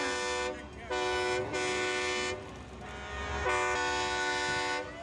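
Several long, loud horn blasts, each a steady held chord of about a second with short breaks between them.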